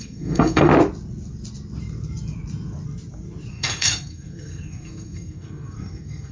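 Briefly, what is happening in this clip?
A handful of sharp metallic clanks as blacksmith's tongs and a hot steel billet knock against the anvil and forge.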